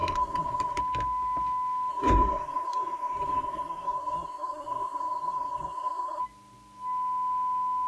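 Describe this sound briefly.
Steady high-pitched test tone from a Maxcom 30E CB radio receiving a modulated signal from a signal generator, as its detector coil is turned for maximum audio.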